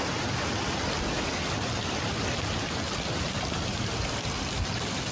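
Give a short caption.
Spring water pouring from several pipes in a stone wall and splashing onto steel drain grates, a steady even splashing.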